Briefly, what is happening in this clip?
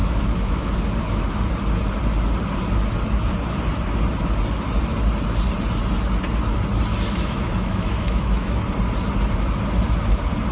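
Biological safety cabinet's blower running with a steady low rumble, with a few faint clicks and rustles from gloved hands handling a plastic sample tube.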